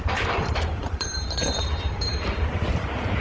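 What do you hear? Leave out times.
Ratchet tie-down strap being released from a car on a car-hauler trailer: sharp metal clicks and brief ringing clinks of the ratchet and hook.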